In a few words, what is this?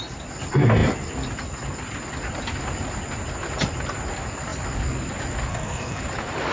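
rain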